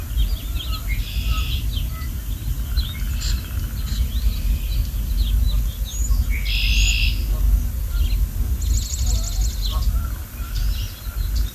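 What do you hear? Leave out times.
Wild birds calling.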